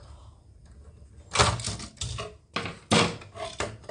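Clicking and knocking of the metal parts of an opened embroidery machine's head mechanism being handled and worked on with a screwdriver. It comes in two short rattling clusters about a second and a half apart, after a quiet start.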